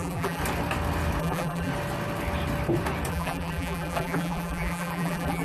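HP Color LaserJet CP5225 colour laser printer running as it prints a configuration report: a steady mechanical hum with a series of clicks, the loudest a sharp click about two and a half seconds in.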